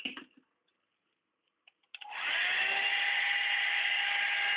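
A small electric motor running with a steady whine cuts out at the start, with a few knocks of handling as it stops. After about a second and a half of silence and a couple of clicks, it comes back on, spinning up quickly and running steadily again.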